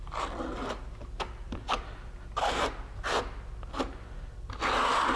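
Steel V-notch trowel scraping through mortar on a concrete board in a series of short strokes, the longest and loudest near the end.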